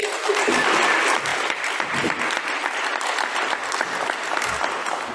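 Audience applauding, many hands clapping at once; it starts abruptly and swells within the first second, then holds steady.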